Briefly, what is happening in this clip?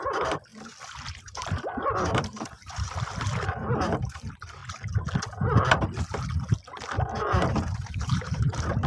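Sea water splashing and trickling along the side of a wooden fishing boat under way, with irregular low rumbles and small knocks as a baited longline is paid out over the gunwale.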